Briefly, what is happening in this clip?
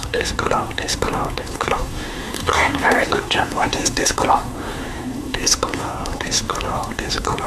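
A man whispering softly in short phrases.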